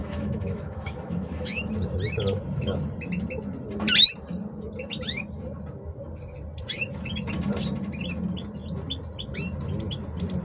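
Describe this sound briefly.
Male European goldfinch singing: a fast, continuous twittering of short high chirps and trills, over a faint steady low hum.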